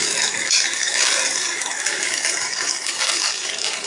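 Cooked rice being tipped into a nonstick kadai of sautéed soya chunks and vegetables over a low flame: a faint sizzle with a few light clicks and scrapes, the sharpest click about a second in.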